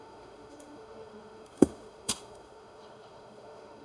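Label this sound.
toy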